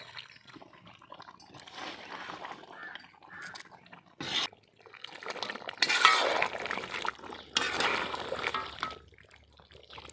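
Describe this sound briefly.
Chicken feet bubbling and splashing in a watery sauce in a large wok while a spatula stirs them. The sound comes in short stretches broken by sudden silences.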